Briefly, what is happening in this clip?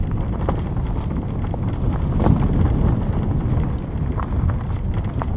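Mountain bike descending a rough dirt singletrack: wind buffeting the microphone over the rumble of the tyres on the ground, with irregular clicks and rattles from the bike going over roots and stones.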